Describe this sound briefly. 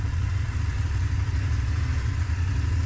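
BMW F750GS parallel-twin motorcycle engine running at low speed, with wind buffeting the microphone.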